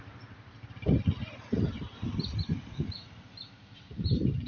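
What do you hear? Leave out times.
Small motorcycle's engine running as it pulls away.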